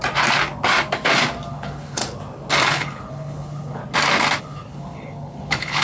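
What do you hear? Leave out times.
Plastic Lego pieces being handled and pressed together: a string of sharp clicks and rattles.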